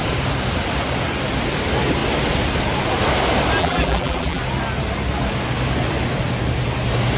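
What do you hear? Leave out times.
Small waves breaking and washing up a sandy beach.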